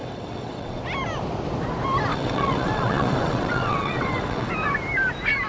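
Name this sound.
surf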